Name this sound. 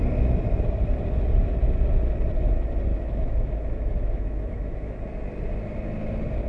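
motorcycle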